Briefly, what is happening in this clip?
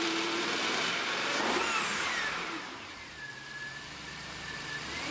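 A 2003 Jaguar XJ8's 4.0-litre V8 idling and revved several times, the pitch sweeping up and falling back to idle, with a thin high whine over the idle. It runs smoothly and healthily.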